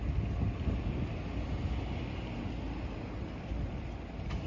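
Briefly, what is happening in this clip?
Wind rushing and buffeting over the microphone of a camera on a moving bicycle, a steady low rumble with road noise underneath.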